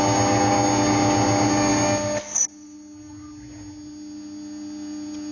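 CNC milling spindle with an end mill cutting aluminium plate: a loud, steady grinding cut over a constant whine. About two seconds in it breaks off abruptly after a brief burst, leaving a much quieter steady hum.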